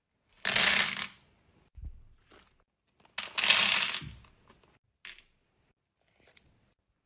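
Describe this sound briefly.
Pearl beads poured from clear plastic bags into a clear plastic compartment organiser box, a clattering rattle mixed with the crinkle of the bags.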